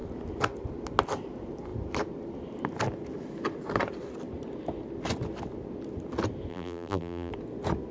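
Hands squeezing, poking and pinching a lump of glitter slime, making irregular small clicks and pops, roughly two or three a second, over a steady low background hum.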